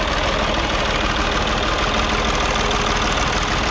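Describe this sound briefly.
1943 Fordson Model N tractor's 4.0-litre four-cylinder diesel engine running steadily.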